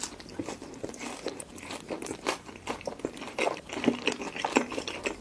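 A person biting into and chewing dark-glazed fried chicken (Jjapa chicken) dipped in cheddar cheese sauce: a dense run of crisp crunches and chewing sounds.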